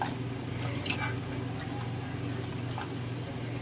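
Skim milk pouring in a thin stream into a stainless steel mixing bowl of cracked eggs, splashing and dripping, with a few short clicks about half a second in.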